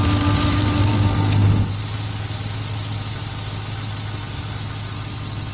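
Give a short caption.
Supercharged 6.2-litre V8 of a 2021 Ram TRX idling steadily with a deep, even hum.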